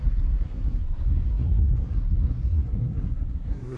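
Strong wind buffeting the camera's microphone: a loud, rough low rumble with no speech over it.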